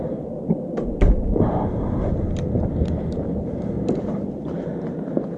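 A door shutting with a low thump about half a second in, followed by scattered light clicks and knocks as tongue-and-groove (channel-lock) pliers are handled and adjusted, over steady background noise.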